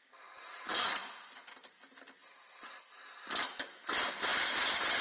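Impact wrench hammering in two bursts, a short one about a second in and a longer one of nearly two seconds near the end, tightening the lug nuts that hold a wheel spacer onto the truck's rear hub.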